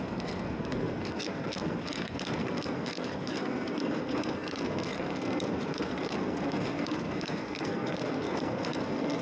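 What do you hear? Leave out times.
Carrera Hellcat mountain bike being ridden.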